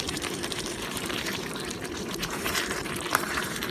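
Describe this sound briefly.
Spaghetti and liquid simmering and bubbling in an aluminium mess tin, with a metal fork clinking and scraping against the tin as it stirs the pasta.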